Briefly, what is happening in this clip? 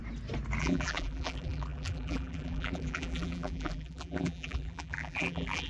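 A piglet eating wet mash from a metal bowl: a long run of short, wet chomping and slurping smacks.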